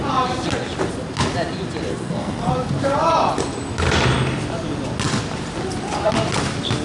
Dianxin St., Sanchong Dist., New Taipei City - Next to the basketball court
Next to the basketball court, Birds singing, Traffic Sound
Sony Hi-MD MZ-RH1 +Sony ECM-MS907